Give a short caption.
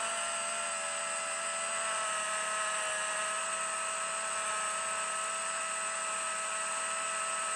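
FPV quadcopter's electric motors and propellers whining steadily as it flies, with small shifts in pitch.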